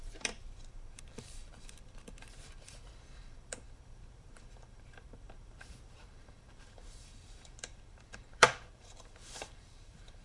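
Plastic bottom case of an Asus laptop being pried open with a small flathead screwdriver: scattered small clicks and scrapes of the tool working along the seam, with one loud sharp snap about eight and a half seconds in as a retaining clip pops loose.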